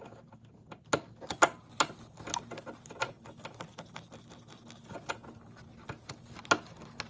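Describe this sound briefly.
Irregular, faint metal clicks and taps as locking pliers are worked on a hose clamp to loosen it from a coolant hose.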